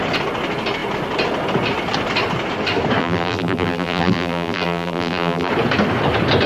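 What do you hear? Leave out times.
Steam train running: a loud hissing rumble that drops suddenly to a quieter rattle of wheels clicking over rail joints.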